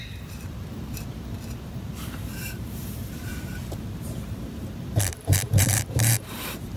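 Four short, loud handling noises in quick succession a little past the middle, over faint room noise, as the squeeze bottle of underglaze liner and the bisque mug are handled.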